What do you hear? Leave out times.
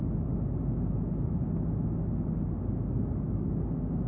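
Airbus A330-200 heard from inside the cabin in flight.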